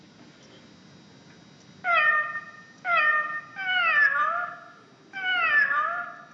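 Novelty cat alarm clock going off, its alarm a recorded cat meowing: four meows starting about one and a half seconds in, the later ones falling and wavering in pitch.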